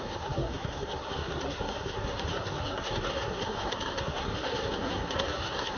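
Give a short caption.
Tractor engine running under load with a New Holland 644 round baler picking up and rolling hay, a steady mechanical running noise.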